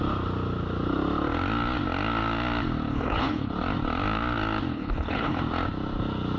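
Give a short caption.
Honda TRX450ER quad's single-cylinder four-stroke engine running under way on a dirt trail, revving up and easing off with the throttle, with rattles and knocks from the machine over rough ground.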